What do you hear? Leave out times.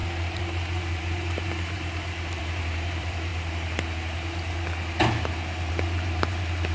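Loaded heavy truck's diesel engine pulling slowly up a steep grade, a deep steady drone.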